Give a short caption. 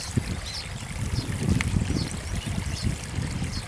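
A baya weaver colony chattering, with many short, high chirps overlapping throughout, over a low rumbling noise.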